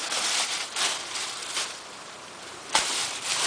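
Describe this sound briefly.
Rustling and crinkling of hands handling a plastic bag of hay and the kits.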